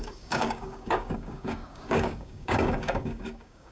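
Insulated electrical wires being pushed and pulled through a sheet-metal electrical enclosure, with about five short scrapes and knocks of wire on steel.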